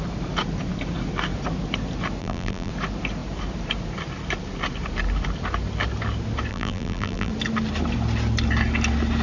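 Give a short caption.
Close-up chewing of a mouthful of cheeseburger, with many small wet mouth clicks.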